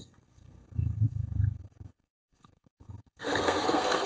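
Water gushing in a strong flow from a bilge pump's garden hose into a plastic bucket, starting near the end. A low, dull rumble comes about a second in.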